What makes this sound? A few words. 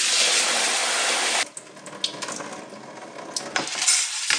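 water tap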